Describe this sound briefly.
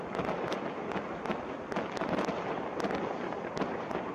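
Fireworks display.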